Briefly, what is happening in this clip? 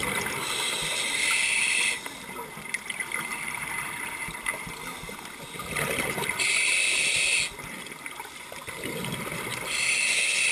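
Scuba diver breathing through a demand regulator underwater.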